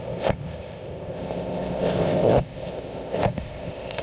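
Hatchet splitting a short firewood log over a wooden stump: a few sharp, unevenly spaced wooden knocks as the log is struck down on the block until it splits in two.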